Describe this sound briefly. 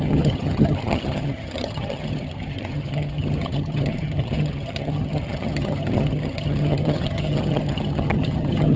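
Mountain bike riding fast over a rough dirt trail: wind rushing over the camera microphone, tyre noise, and the knocks and rattles of the bike over bumps.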